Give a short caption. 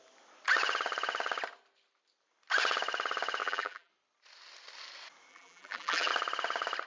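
Airsoft electric guns firing on full auto: a fast, uneven run of shots.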